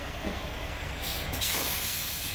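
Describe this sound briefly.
Heavy truck's diesel engine idling.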